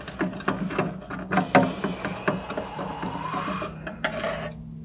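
Rapid, irregular clicks and light knocks of parts and tools being handled, several a second, thinning out near the end, over a steady low hum.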